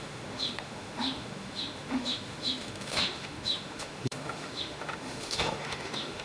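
A small bird chirping over and over, about twice a second, with a few sharp cutting clicks as bottle gourd skin is sliced off against an upright boti blade, the loudest about five and a half seconds in.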